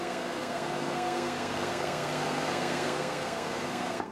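Mining machinery running underground while coal is loaded: a steady machine hum with a rushing noise over it, stopping abruptly about four seconds in.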